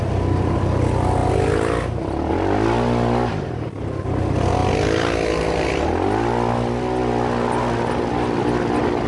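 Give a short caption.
Polaris RZR side-by-side's engine running under way, holding a steady pitch for stretches and revving up with the throttle several times, with road and wind noise over it.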